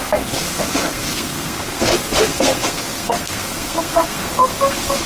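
The last of a rooster's crow cuts off at the very start, then faint, soft clucking from hens with scattered light ticks and rustles from the coop floor; a few short clucks come around three and a half to four and a half seconds in.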